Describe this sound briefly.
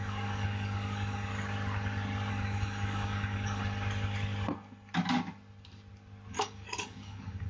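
Hot air rework gun blowing onto a phone's charging-port board.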